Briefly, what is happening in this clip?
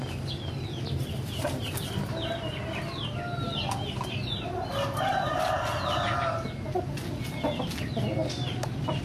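Caged gamecocks.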